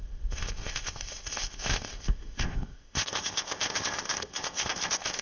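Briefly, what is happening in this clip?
Typewriter keys clacking, first in scattered strokes.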